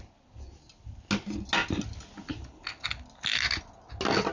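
Hard plastic hand-blender parts and attachments clicking and clattering as they are handled and set down on a glass tabletop: a handful of separate knocks and clicks, the sharpest about one and a half seconds in.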